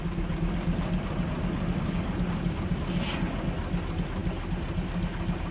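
Steam-engine-driven sawmill running: a steady mechanical hum from the Frick 8x10 engine and the mill, with a brief hiss about three seconds in.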